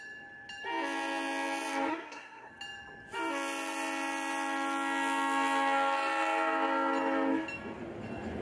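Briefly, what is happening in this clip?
EMD GP9 diesel locomotive's air horn sounding the grade-crossing signal: long, long, short, long, the last blast the loudest.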